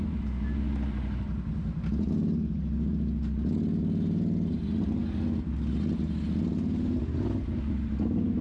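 ATV engine running steadily under way, its pitch dipping and rising slightly a few times as the throttle changes.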